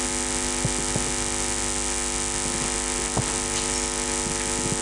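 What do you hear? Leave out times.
Steady electrical hum, several tones held constant, with a dozen or so faint, scattered clicks and knocks.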